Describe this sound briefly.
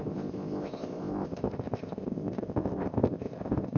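Wind buffeting the microphone on a moving motorcycle, a steady rushing ride noise with the bike's running sound mixed in.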